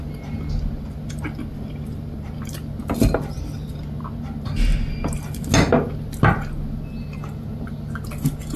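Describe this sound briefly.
Close-up eating sounds: quiet chewing and small clicks of metal chopsticks against a ceramic bowl, scattered through.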